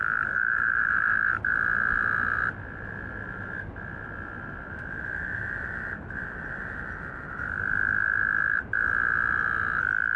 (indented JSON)
{
  "title": "Da'an District, Taipei - Frogs calling",
  "date": "2012-02-06 11:44:00",
  "description": "Frogs calling, Sony ECM-MS907, Sony Hi-MD MZ-RH1",
  "latitude": "25.02",
  "longitude": "121.55",
  "altitude": "24",
  "timezone": "Asia/Taipei"
}